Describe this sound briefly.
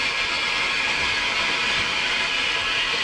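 Steady, loud hissing noise that holds even and unbroken throughout, with no distinct events.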